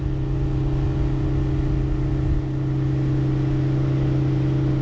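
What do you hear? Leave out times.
Outboard motor pushing an inflatable boat at a steady cruising speed, a constant engine drone with the rush of water along the hull.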